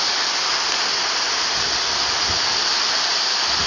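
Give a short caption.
Heavy rain pouring steadily as a dense, even hiss.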